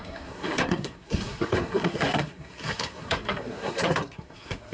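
About a dozen sharp knocks and thumps, irregularly spaced, several coming in quick succession.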